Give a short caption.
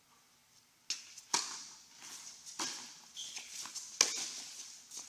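Tennis balls struck by racquets and bouncing on an indoor hard court, a string of sharp pops that each ring on in the hall's echo. A little way in.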